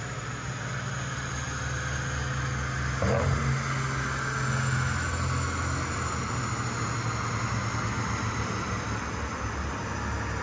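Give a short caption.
2020 Audi RS6 C8's twin-turbo 4.0-litre V8 running steadily at idle through a full Akrapovic titanium exhaust with sports cats.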